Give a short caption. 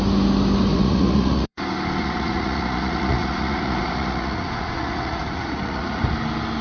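Big farm tractor engines running steadily while trailers tip silage at the clamp.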